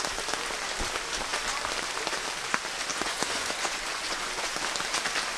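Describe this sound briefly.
Rain falling on tent fabric: a steady hiss of rain, dotted with many separate drop taps.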